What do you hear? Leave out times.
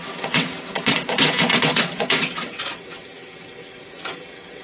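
LEGO Technic ball-contraption tilt module running: a small motor hums steadily while plastic balls roll and clatter along the tilting tracks in bursts of clicks.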